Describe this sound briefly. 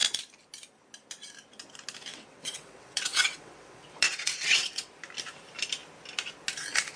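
A small metal knife clicking and scraping against noble scallop shells as they are pried open and the meat is cut free.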